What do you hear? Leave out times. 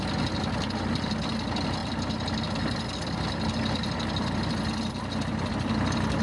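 Tractor engine running steadily at low speed while the tractor pulls a rear-mounted digging implement through the soil, mixed with the noise of the implement and tyres.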